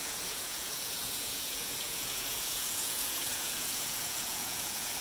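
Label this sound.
waterfall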